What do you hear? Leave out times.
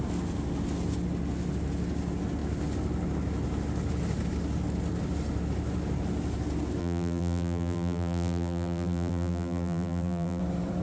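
IMT 549 DV tractor's diesel engine running steadily under load as it drives a SIP Tornado 80 trailed corn picker through the PTO.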